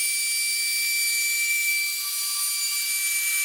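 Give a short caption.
Makita compact router cutting a barrel groove along a wooden rifle stock.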